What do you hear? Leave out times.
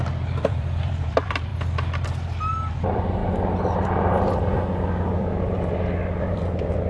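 BMX bike tyres rolling on concrete, with a few sharp knocks from the bike, under a steady low rumble of wind on the microphone.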